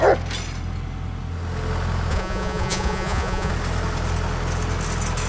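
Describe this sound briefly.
A dog barks about a dozen times, mostly in quick pairs.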